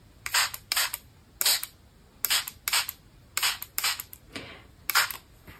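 Handheld trigger spray bottle spritzing water onto a paper journal page, about nine short hissing sprays in quick succession. The mist wets water-soluble graphite so that it runs.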